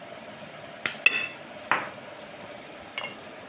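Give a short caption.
Kitchen handling noises.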